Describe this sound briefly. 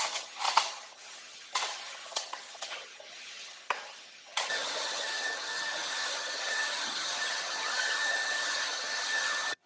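A floor mop swishing and rubbing in short, irregular strokes over a wooden floor.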